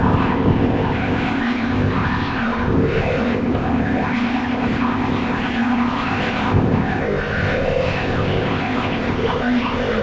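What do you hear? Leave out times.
Ski-Doo 850 two-stroke snowmobile engine under load in deep powder.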